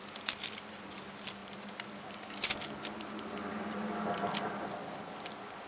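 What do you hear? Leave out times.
Lego Technic plastic parts clicking and rattling irregularly as the model truck is handled and turned close to the microphone.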